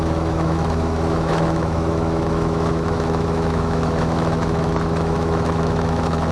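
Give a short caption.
Cessna 172's piston engine and propeller at takeoff power, a steady, loud drone heard from inside the cockpit through the takeoff roll and climb-out.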